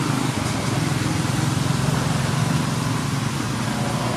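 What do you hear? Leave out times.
A steady low hum of an engine running, with no change in pitch.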